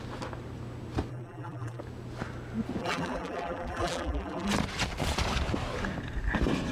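Rustling and soft bumps from handling a hotel bed, its bedding and mattress pressed and moved, with a low steady hum that stops about two seconds in.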